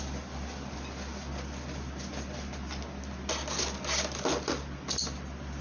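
Packing peanuts and packaging being handled: a quick cluster of sharp rustles and clicks about three and a half to five seconds in, over a steady low hum.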